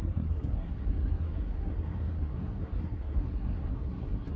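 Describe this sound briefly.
Steady road, tyre and engine rumble of a moving car, heard from inside the cabin.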